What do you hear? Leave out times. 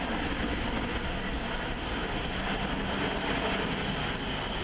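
Airbus A380 jet engines passing overhead.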